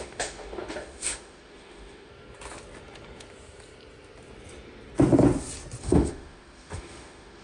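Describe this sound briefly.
Handling noise of unpacking a laptop box: light clicks and rustles of cardboard and paper packaging.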